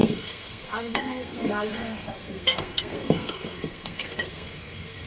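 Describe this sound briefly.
Metal ladle stirring chicken and potato curry in a metal pot, knocking and scraping against the pot many times, over a steady sizzle of the spices and meat frying in oil.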